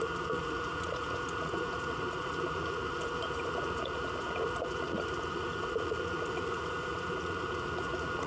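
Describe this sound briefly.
Underwater ambience picked up through the camera housing: a steady hum with scattered clicks and crackles.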